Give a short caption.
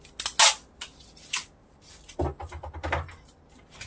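Items being handled and packed into a box: a series of sharp clicks and knocks with rustling.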